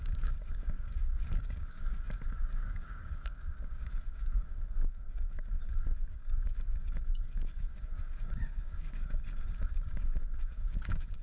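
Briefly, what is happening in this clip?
Mountain bike ridden over slickrock and dirt singletrack: wind buffeting the microphone and tyres rolling on rock, with many sharp rattles and knocks from the bike.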